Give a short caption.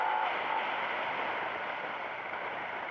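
Motorcycle running at road speed, its engine mixed with steady wind and road noise on the onboard microphone.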